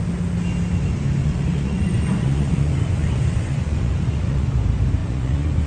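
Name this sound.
road traffic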